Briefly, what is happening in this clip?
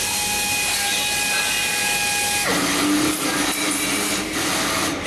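Automated CNC machining cell with an industrial robot arm running: a steady mechanical whine and hiss with several held tones.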